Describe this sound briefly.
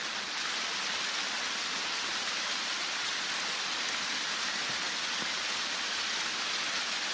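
Water rushing steadily through a field drainage ditch, a culvert pipe running at full capacity after a beaver-dam clog has been pulled from it.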